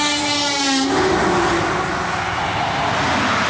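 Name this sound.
truck horn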